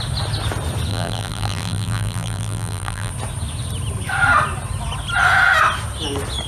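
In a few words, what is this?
ducklings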